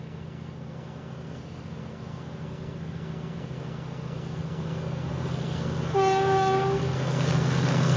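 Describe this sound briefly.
Diesel-electric GEK-class locomotives, one of them a broken-down unit being hauled, pass at the head of a passenger train.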